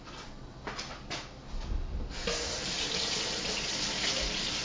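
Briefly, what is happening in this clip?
Kitchen faucet running into a stainless steel sink while hands are washed under the stream.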